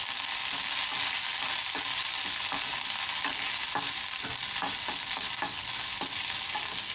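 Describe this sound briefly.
Sliced onions sizzling in hot mustard oil in a metal kadhai.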